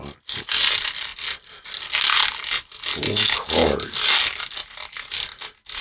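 Foil wrapper of a Panini Chronicles baseball card pack crinkling and tearing as it is pulled open by hand, in a run of irregular rustles with the loudest rips about two and four seconds in.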